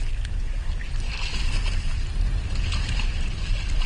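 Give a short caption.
Wind rumbling on the microphone and sea water sloshing against the hull of a jet ski, with scattered clicks and knocks of fishing gear and hull.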